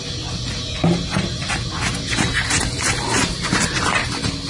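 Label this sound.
horse hooves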